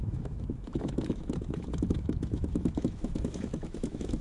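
Rapid, irregular patter of freshly caught mackerel flapping and drumming against the kayak's plastic deck, growing busier about a second in.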